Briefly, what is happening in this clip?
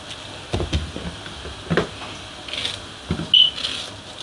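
Ripe plantains being peeled and sliced in the hand with a kitchen knife: irregular soft knocks and clicks as the blade cuts through and slices drop into a plastic tray.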